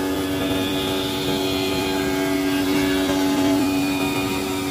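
CNC gasket cutter's pneumatic oscillating knife running as it cuts a rubber sheet, a steady buzzing hum.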